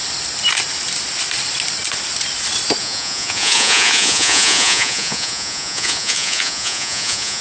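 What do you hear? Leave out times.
Corn being harvested by hand: scattered sharp snaps and knocks with bursts of rustling stalks and leaves, over a faint steady high hum.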